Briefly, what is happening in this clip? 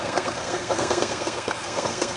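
Small metal lathe turning a metal handle blank, its tool bit cutting the work with a steady crackling hiss as it is fed by hand wheel to rough down a curved neck.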